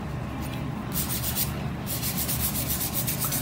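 A small soft brush stroked quickly and repeatedly over a Samyang 85mm f/1.4 camera lens, giving a run of short dry brushing scratches.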